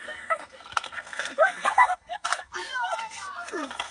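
Voices shouting and calling out with no clear words, including several short rising cries in the middle.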